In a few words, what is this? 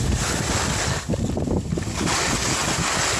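wind noise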